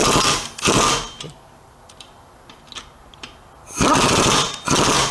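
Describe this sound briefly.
Air impact wrench with a torque-limiting extension bar hammering wheel lug nuts tight, the bar holding the torque to just under 80 foot-pounds. It runs in two stretches.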